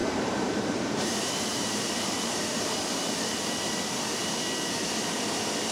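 Steady factory-floor machinery noise. About a second in, a brighter hiss joins it with two faint steady whistling tones and runs on.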